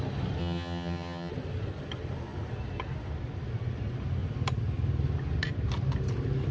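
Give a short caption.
Steady low rumble of a motor vehicle engine running close by.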